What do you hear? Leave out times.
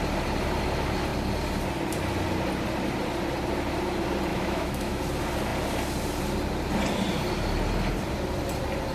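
Heavy truck engine running steadily, most likely the crane truck's diesel working the crane.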